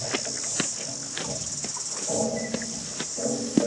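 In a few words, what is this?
insects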